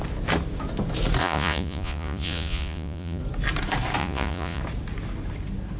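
Pages of a large ledger turned by hand: a few soft paper rustles and flicks.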